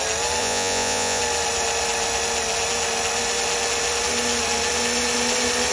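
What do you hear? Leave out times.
Power drill spinning up and drilling steadily with a small bit down the centre of an aluminium AN470 rivet, hollowing it so the rivet will collapse and pull out of the hole more easily.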